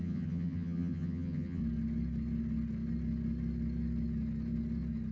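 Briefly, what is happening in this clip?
A 2022 Yamaha XSR900's 890 cc inline-three engine idling steadily through an aftermarket full exhaust system.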